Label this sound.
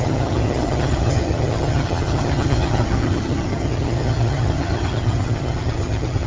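freight train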